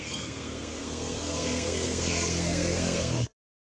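A motor vehicle's engine running steadily and growing louder, as if approaching, with a few short falling chirps above it. The sound cuts off abruptly just before the end.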